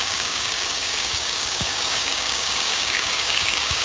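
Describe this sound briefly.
Cubes of pork belly sizzling steadily in a frying pan as their fat renders out, with a few light knocks of a wooden spatula as they are stirred.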